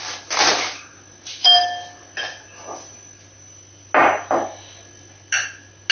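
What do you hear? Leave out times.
A spoon clinking and scraping against glass mixing bowls as crushed digestive biscuit crumbs are scooped from one bowl into another, in irregular clinks and short scrapes.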